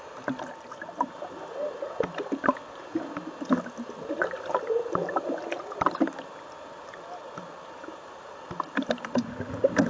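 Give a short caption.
Swimmers moving and kicking in the water, heard from below the surface by an underwater camera.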